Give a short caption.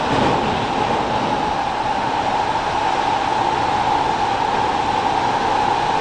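Tokyo Metro 16000 series electric train running at about 75 km/h, heard from inside the car. A steady rumble of wheels on rail carries a steady whine held at one pitch.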